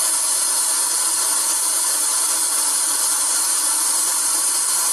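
A loud, steady hiss that cuts in suddenly and holds even throughout, with no pitch or rhythm in it.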